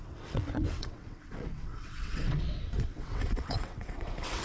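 Several separate knocks and clunks over a low background rumble.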